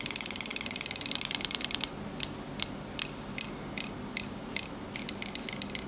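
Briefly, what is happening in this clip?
Robotic toy fish's tiny motor and plastic gears driving its tail fin.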